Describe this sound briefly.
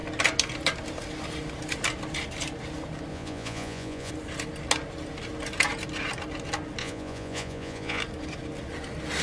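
Stainless worm-drive hose clamps clinking and scraping against a thin sheet-metal stovepipe sleeve as they are slid over an exhaust pipe, in a string of irregular light metallic clicks. A steady low hum runs beneath.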